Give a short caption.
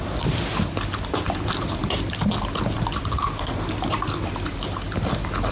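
A Staffordshire Bull Terrier biting and chewing a stick of raw celery: irregular crisp crunches.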